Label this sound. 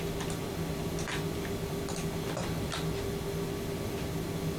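computer keyboard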